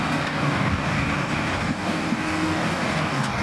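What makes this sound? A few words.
wheel loader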